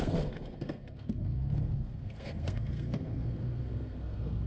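Off-road truck engine running at low speed, heard from inside the cab, with a handful of sharp knocks and clunks as the truck rolls over a rocky dirt trail.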